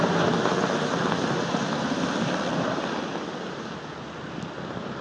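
UH-60 Black Hawk helicopter flying away, its rotor noise fading steadily into a dull rushing.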